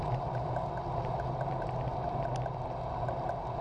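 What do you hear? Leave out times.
Steady wind and road rumble picked up by a camera mounted on a road bike's handlebars while riding on a wet road, with scattered clicks from bumps.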